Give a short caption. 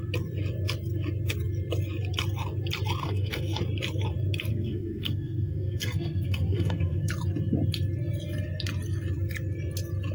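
Fluffy freezer frost crunching: many sharp, crisp crunches in irregular succession over a steady low hum.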